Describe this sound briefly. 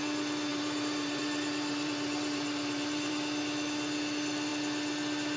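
Tool post grinder spinning at about 6,000 RPM, internally grinding the taper of a 1950s Benchmaster horizontal mill's spindle, which turns the other way at 400–600 RPM, with a shop vacuum running for the grinding dust. Together they make a steady hum with one strong low tone and a hiss above it.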